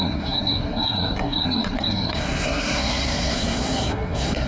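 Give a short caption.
Small birds chirping in quick repeated runs of high chirps.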